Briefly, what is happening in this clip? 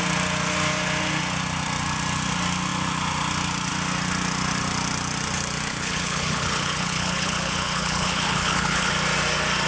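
Small gasoline engine of a Powerhorse all-terrain wheelchair running steadily at an even pitch as the chair drives along.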